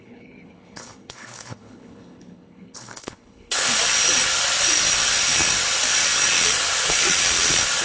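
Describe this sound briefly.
A few faint clicks.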